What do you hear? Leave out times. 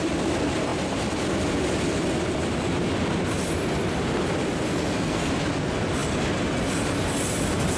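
Autorack freight cars of a CSX train rolling past over a level crossing, their wheels clattering steadily on the rails.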